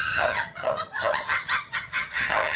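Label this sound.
dog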